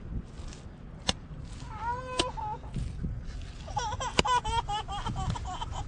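A few sharp slaps as handfuls of wet mud are thrown by hand onto a mud-and-stone wall. High, wavering voice-like calls come in briefly about two seconds in and again for a second or so from about four seconds in, and they are the loudest sound.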